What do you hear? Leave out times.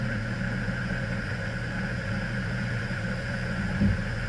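Off-road vehicle's engine running at low speed while it fords a rocky mountain river.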